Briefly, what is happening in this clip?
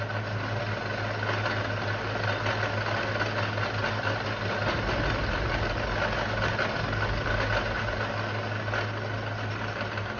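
Metal lathe switched on and running steadily, spinning a car crankshaft pulley in its three-jaw chuck, with a steady motor hum.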